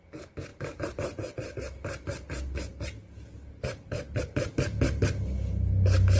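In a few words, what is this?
paintbrush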